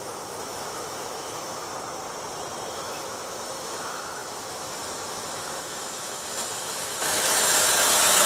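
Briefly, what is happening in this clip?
Four-motor electric RC model B-17 bomber flying past.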